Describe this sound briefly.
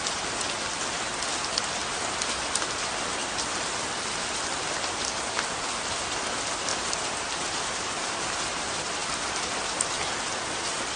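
Steady rain pattering on a window pane, an even hiss with scattered sharp drop ticks.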